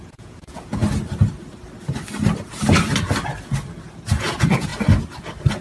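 A cat batting at a paper strip poking up through a hole in a cardboard box: irregular soft taps and scrapes of its paws on the cardboard and paper.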